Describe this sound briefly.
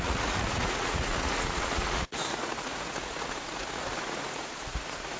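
Heavy rain pouring steadily.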